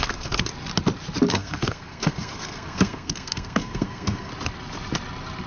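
A quick, irregular string of sharp knocks and clatters, more than a dozen over about five seconds, over the steady hum of a boat's outboard motor.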